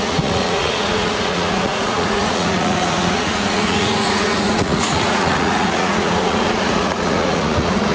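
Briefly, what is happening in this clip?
Road traffic: a vehicle engine drones steadily close by over a constant rush of traffic noise.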